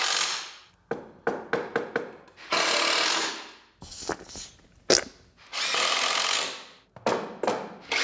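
A cordless power driver driving screws into construction lumber in four bursts of about a second each, with short clicks and knocks between them.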